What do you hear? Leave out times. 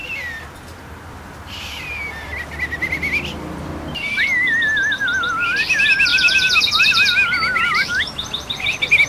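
People whistling in imitation of birdsong. There are warbling whistled phrases that waver up and down.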